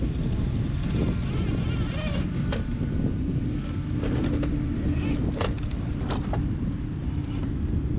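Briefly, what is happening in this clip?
Traxxas TRX4 RC crawler's electric motor whining as it climbs boulders, with several sharp knocks of the truck striking and scraping the rock as it tips over. A steady low rush of wind on the microphone runs underneath.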